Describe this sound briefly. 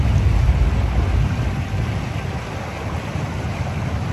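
Rushing river water with wind buffeting the microphone.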